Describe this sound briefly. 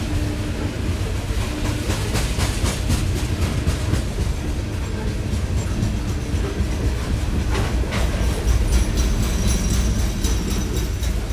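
CSX coal train's hopper cars rolling through a grade crossing, with steady rumbling and wheels clacking over the rail joints.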